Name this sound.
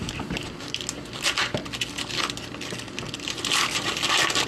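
card pack wrapper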